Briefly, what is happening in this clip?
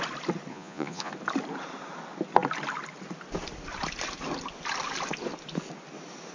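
Oars dipping and splashing in the water as a small inflatable dinghy is rowed, in irregular strokes.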